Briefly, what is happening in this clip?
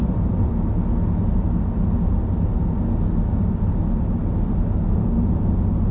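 Car driving at a steady pace: a constant rumble of tyres on the road and engine hum, with a faint steady high tone running through it.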